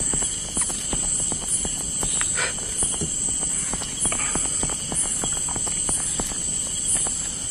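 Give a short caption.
Night insects, crickets, chirring steadily in several high tones at once, with a faint regular pulse. Over it come soft scattered clicks and rustles as a hook is worked out of a mangrove jack's mouth.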